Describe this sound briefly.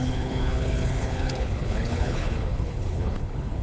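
Steady wind rumbling on the camera microphone.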